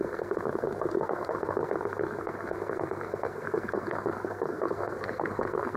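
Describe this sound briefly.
Amplified bubbling and crackling of liquid from water-filled glass cylinders and tubing: a dense, continuous stream of rapid small pops held in a narrow middle band.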